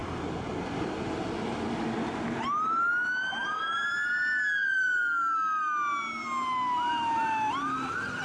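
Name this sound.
siren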